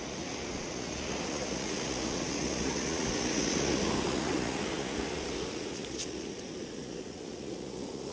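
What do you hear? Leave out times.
Ocean surf breaking and washing up a sandy beach, the noise swelling and easing several times as waves come in.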